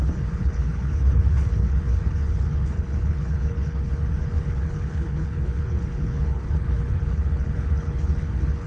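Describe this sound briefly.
Boeing 787-9 cabin noise while taxiing: a steady low rumble from the engines at low thrust and the wheels rolling, with a faint constant hum throughout.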